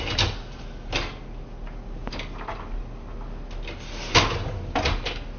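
Wire dish racks of a KitchenAid built-in dishwasher clattering and knocking as they are pushed in, the top rack rolling on its newly fitted adjuster arms and wheels. A handful of separate knocks, the loudest about four seconds in.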